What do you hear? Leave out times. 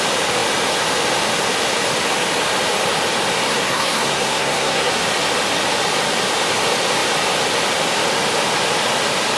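Ban Gioc Falls, a wide multi-tiered waterfall, pouring over its cascades into the river pool: a steady, even rush of falling water.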